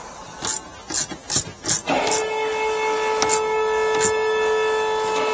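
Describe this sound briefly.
A rapid series of short scrapes and rubs, hands and plastic trim working in a car's trunk floor compartment.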